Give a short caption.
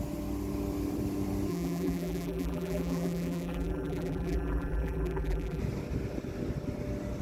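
Engine machinery running on a construction site.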